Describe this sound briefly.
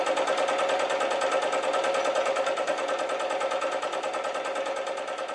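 Bench milling machine running, its face mill cutting across the top of a metal tool-holder block: a steady, buzzing machining sound.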